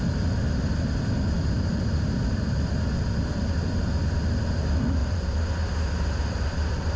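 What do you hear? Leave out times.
Racing riverboat's outboard motor running steadily at speed, heard from aboard the boat with the rush of wind and water.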